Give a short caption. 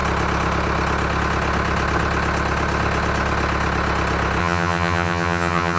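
Farm tractor engine idling steadily close by.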